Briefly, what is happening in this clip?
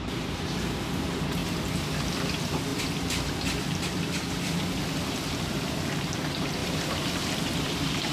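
Panko-breaded shrimp deep-frying in a commercial fryer: the hot oil sizzles steadily with scattered sharp pops and crackles, over a low steady hum.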